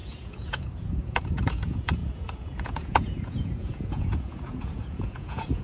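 Small screwdriver tightening screws into a plastic toy car's underside: irregular light clicks and ticks of the screwdriver tip and screw against the plastic, over a low background rumble.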